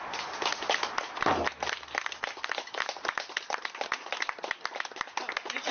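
Small audience clapping by hand, the dense irregular claps starting about half a second in, with one louder thump shortly after.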